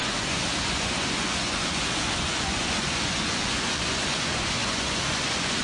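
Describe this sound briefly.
Steady rushing of a large waterfall, an even wash of water noise with no breaks.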